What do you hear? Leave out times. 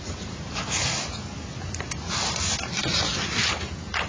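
Paper workbook pages rustling and turning over, in several soft swishes.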